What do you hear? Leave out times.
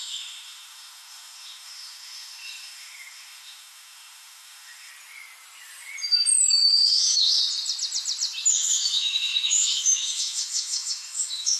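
Forest songbirds singing.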